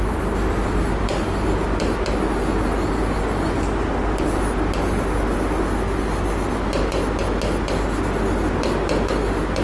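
Stylus writing on the glass of an interactive display board: irregular sharp taps and short scratches as letters are formed, over a steady low hum.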